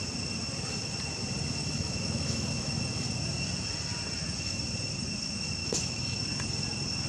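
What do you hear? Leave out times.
Steady high-pitched drone of insects over a low rumble.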